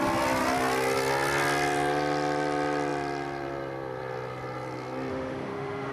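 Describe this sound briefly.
Radio-controlled Yak 54 model aeroplane flying, its O.S. FS-120 Surpass III four-stroke glow engine, freshly fitted with new bearings, running steadily.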